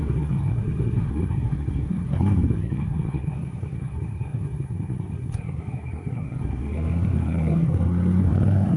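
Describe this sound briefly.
Motorcycle engine running under way with wind and road noise, picked up by a microphone inside the rider's helmet.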